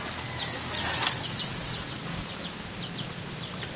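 A bird chirping in short, high, down-slurred notes, mostly in pairs, repeating about twice a second. A single sharp click comes a little over a second in.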